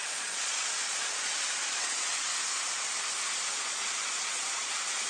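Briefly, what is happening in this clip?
Compressed-air blow gun on a shop air hose blowing continuously.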